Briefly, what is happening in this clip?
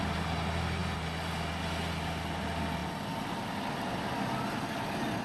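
Farm diesel engines at work: a Massey Ferguson 6485 tractor running steadily as it pulls a silage trailer past, its engine note shifting.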